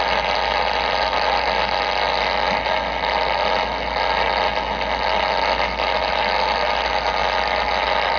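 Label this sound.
weather radio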